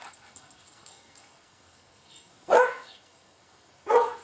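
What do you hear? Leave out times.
A dog barking.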